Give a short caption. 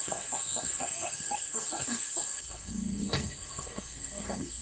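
A steady high insect drone with scattered sharp clicks and knocks and a few short low calls.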